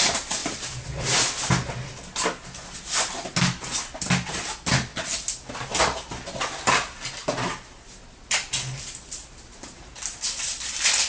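Fleer Showcase hockey card packs being handled and torn open: a quick run of crinkling, crackling wrapper sounds, with a few soft knocks as packs and cards meet the counter.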